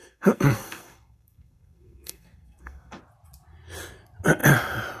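A man sighing twice, short breathy exhalations about half a second in and again, louder, about four and a half seconds in, with faint small clicks in between.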